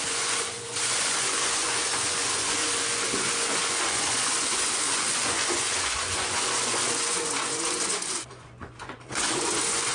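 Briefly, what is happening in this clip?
Bagless upright vacuum cleaner running on a carpet rug, sucking up a scattered dry debris mix with a steady motor whine and crackly crunching as bits rattle up into the bin. Its pitch dips and rises with each push and pull.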